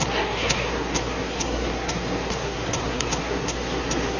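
Felt-tip marker ticking short strokes onto a bent metal pipe, a sharp little click about twice a second, over a faint steady hum.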